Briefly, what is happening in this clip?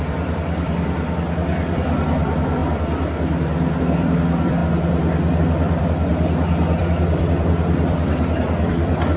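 Toro Groundsmaster 3280D ride-on mower's diesel engine running steadily as the mower drives and cuts grass, with mild swells in loudness.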